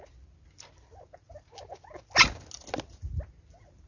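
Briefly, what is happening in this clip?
Natal spurfowl pecking at food in a plastic-bottle feeder on a wooden stump, making runs of soft, rapid taps.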